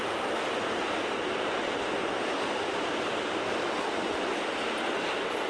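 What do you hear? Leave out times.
R160-series New York City subway train running past an underground platform at speed: a loud, steady noise of steel wheels on the rails and the cars' running gear.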